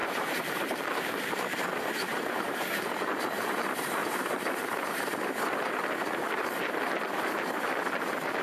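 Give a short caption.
Steady rushing noise from an open window of a moving steam-hauled train: wind on the microphone mixed with the train's running noise, with no clear beat or tone.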